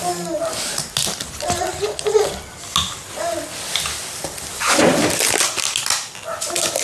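Plastic being handled: the screw cap of a large plastic drink bottle twisted off with small clicks, then thin disposable plastic cups crinkling and tapping as they are set on a table, with the loudest crinkling about four and a half seconds in.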